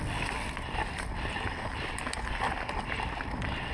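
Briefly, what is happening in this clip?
Mountain bike riding down a dirt trail.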